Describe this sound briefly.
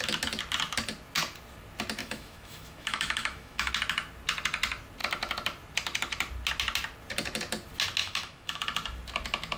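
Lofree Retro DOT mechanical keyboard with round typewriter-style keycaps being typed on in fast runs of key clicks, a light, solid sound that is not too noisy.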